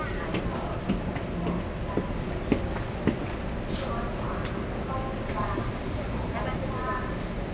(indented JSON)
{
  "title": "Zhunan, Miaoli - inside the Trains",
  "date": "2012-02-01 21:23:00",
  "latitude": "24.68",
  "longitude": "120.88",
  "altitude": "7",
  "timezone": "Asia/Taipei"
}